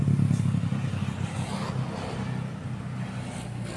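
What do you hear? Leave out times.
Road traffic of motor scooters and cars driving past with engines running.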